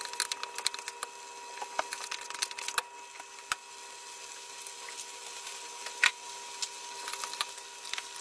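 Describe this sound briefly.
Ground beef sizzling and crackling in a saucepan.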